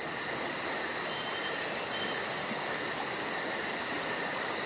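Insects chirping in a fast, even pulse, about six or seven pulses a second, over a steady hiss.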